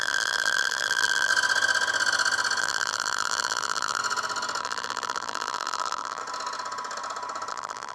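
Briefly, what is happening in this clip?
Sieg SX2P mini mill running with a spiral end mill cutting the corners off a small metal crosshead: a steady motor whine with higher squealing cutting tones.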